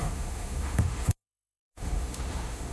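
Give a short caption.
Computer keyboard typing: scattered keystroke clicks over a low steady hum.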